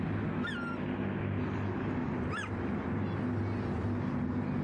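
Rolls-Royce Merlin piston engines of Second World War warbirds (an Avro Lancaster, a Spitfire and a Hurricane) droning steadily overhead. Two short high calls cut through, about a second in and again near three seconds.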